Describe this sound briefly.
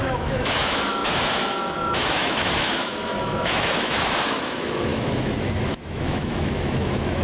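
A string of pistol shots fired in quick succession in an indoor range, each one ringing out with heavy echo off the concrete walls.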